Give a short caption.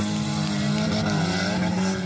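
Several racing stock-car engines revving hard and easing off together as the cars slide through a dirt-track bend. Their overlapping engine notes rise and fall in pitch.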